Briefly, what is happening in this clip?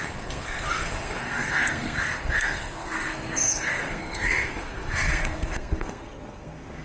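Birds calling in the background, a steady scatter of short, irregular calls.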